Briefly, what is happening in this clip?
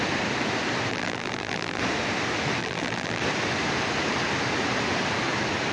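Rocky mountain stream pouring over boulders in small cascades: a steady, unbroken rush of water.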